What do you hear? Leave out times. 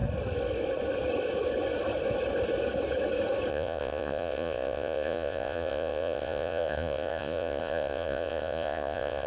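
Steady rush of running water, with a low rumble underneath.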